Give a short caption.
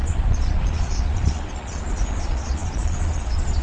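Wind buffeting the microphone in a low, uneven rumble, with high chirping calls in the background.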